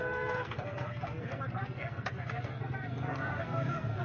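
A vehicle horn sounds once, about half a second long, shortly after the start, over many people talking at once and a steady engine hum.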